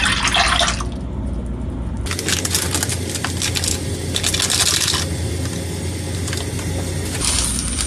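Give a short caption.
Liquid poured into a metal frying pan of tomato juice.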